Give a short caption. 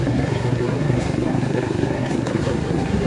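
Motorcycle engine running at a steady cruise, heard from on board while riding.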